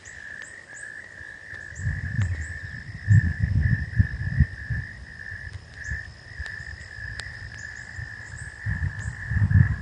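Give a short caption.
Steady, pulsing insect chorus in the field.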